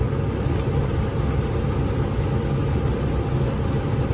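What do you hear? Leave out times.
Hot oil sizzling steadily around battered corn dogs shallow-frying in a pan, over a steady low rumble, with a few faint ticks.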